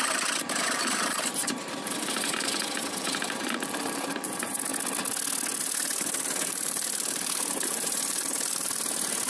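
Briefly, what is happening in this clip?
Half-round hand file rasping in repeated strokes across a polished stainless steel drip rail molding held in a bench vise, knocking down the high spots in the dented trim.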